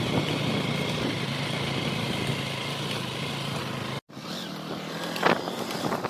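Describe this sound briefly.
Small motorbike engine running on a bumpy dirt-and-grass trail, its pitch rising and falling with the throttle, with occasional knocks and rattles from the rough ground.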